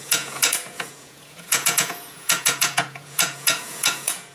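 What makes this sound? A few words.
adding machine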